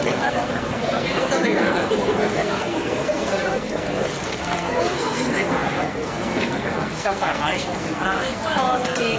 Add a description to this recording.
Giardini at Biennale Venezia, recorded with Zoom H6